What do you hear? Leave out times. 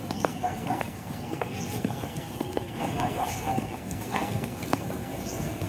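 Indistinct voices of people in the background, with scattered rustles and knocks from a phone camera rubbing against clothing as it is carried.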